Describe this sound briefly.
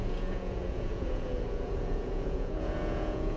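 Porsche 944 race car's inline-four engine driven hard, heard from inside the cockpit: the note climbs with the revs and drops back sharply several times through the gears, over a steady low rumble.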